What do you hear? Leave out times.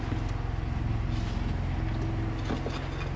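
An engine running steadily on board an outrigger fishing boat, with scattered knocks and clatters from fish and crushed ice being handled in a cooler box.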